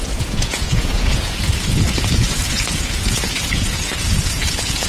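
Walleye fillets sizzling in a frying pan over a campfire, a steady hiss broken now and then by sharp crackles and pops from the burning wood.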